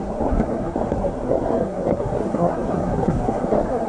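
Footsteps of a person walking on a forest path: irregular crunches or clicks about every half second to a second, over a steady low rustle and rumble picked up by a head-mounted action camera's microphone.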